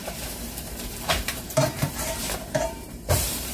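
French toast sizzling softly in an electric skillet while a spatula turns the slices, knocking and scraping against the pan about four times in the middle.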